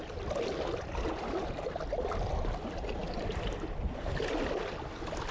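Choppy lake water lapping and splashing against a rocky shore, with wind rumbling on the microphone.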